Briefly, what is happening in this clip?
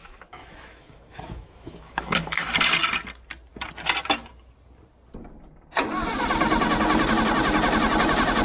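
A cant hook knocking and scraping against a large log as it is levered over: a handful of irregular knocks.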